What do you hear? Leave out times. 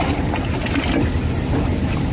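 Bamboo punting pole splashing into shallow water as a wooden canoe is poled along, a few short splashes and knocks.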